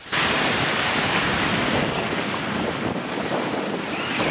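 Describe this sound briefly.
Wind-driven waves surging and splashing against a small moored boat and washing into it, with strong wind buffeting the microphone.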